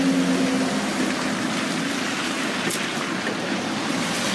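Steady hiss of road traffic on a wet road, with a low engine hum that fades out about a second in. A single sharp click about three seconds in.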